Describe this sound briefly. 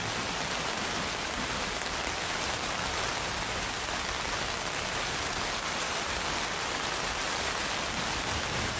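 Heavy rain pouring steadily.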